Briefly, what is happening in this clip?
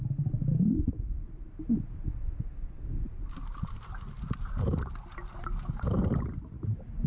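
Muffled underwater rumbling and gurgling of water moving against a submerged camera, rising and falling irregularly.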